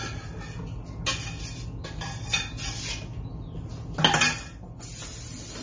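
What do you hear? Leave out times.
Kitchen cookware clattering: pots, pans and metal utensils knocking, clinking and scraping.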